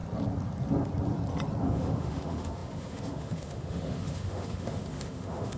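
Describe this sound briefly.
Rain falling on the leaves and ground, with scattered small ticks of drops over a steady low rumble.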